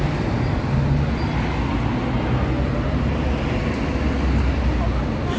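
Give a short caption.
Street ambience of road traffic.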